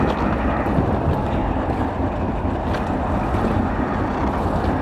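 Steady wind noise buffeting the microphone, with a few faint crunches of footsteps on gravel.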